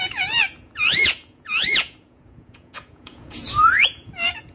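Indian ringneck parakeet calling: a run of short, high whistled notes that glide up and down, in quick groups with a pause of about a second midway.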